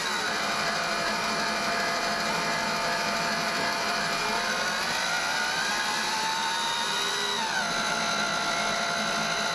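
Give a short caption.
Vacuum cleaner motor running loud and steady.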